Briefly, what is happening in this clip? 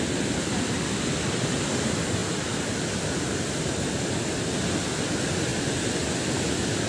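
Waterfall and rapids in high flow: a loud, steady rush of white water pouring over stepped rock ledges.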